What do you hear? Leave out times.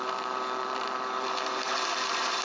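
Small battery-powered electric motor of a mini toroidal winding machine running and driving the winding ring through a belt.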